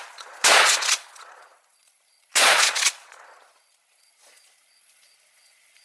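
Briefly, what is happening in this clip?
A 12 gauge pump-action shotgun fired repeatedly with birdshot.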